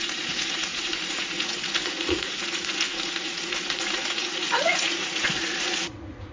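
Food sizzling and crackling in a hot frying pan, with stirring, until it cuts off abruptly about five and a half seconds in.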